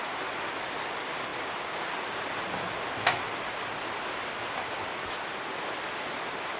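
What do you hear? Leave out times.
Steady hiss with a handful of sharp, irregular clicks as a pointed lathe tool is run in and back through a steel backing plate's bore, cutting a keyway slot a few thousandths per pass with the spindle locked.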